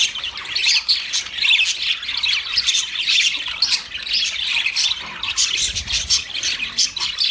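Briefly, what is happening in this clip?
A flock of budgerigars chattering: many high chirps and squawks overlapping without a break.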